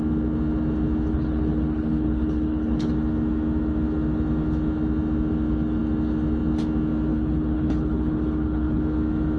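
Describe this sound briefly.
Steady in-flight cabin drone of an Airbus A320 with CFM56-5A1 turbofan engines, heard from a window seat beside the engine: engine and airflow noise with a constant hum of two low tones and a fainter higher whine. A few faint clicks sound over it.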